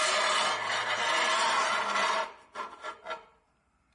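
Porcelain stoneware tile scraping across another tile: one long rasping scrape lasting about two and a half seconds, then a few short scrapes.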